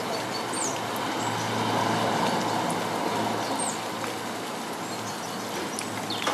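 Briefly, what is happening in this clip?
Steady rain falling on garden foliage, with a handful of short, high, falling bird chirps scattered through it.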